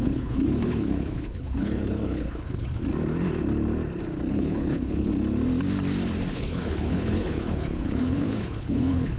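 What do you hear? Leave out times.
1996 Suzuki DR350SE's single-cylinder four-stroke engine, heard from on the bike, revving up and down again and again with the throttle while riding rough off-road ground.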